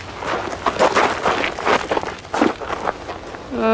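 Scuffling footsteps on the ground: a run of irregular shuffles and steps starting about half a second in, as the boys jostle one another.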